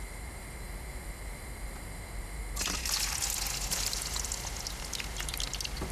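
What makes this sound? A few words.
knife chopping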